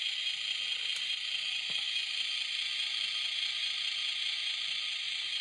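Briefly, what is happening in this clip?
Light plastic clicks and handling at the Carson Linde H40D 1:14 RC forklift's battery cover.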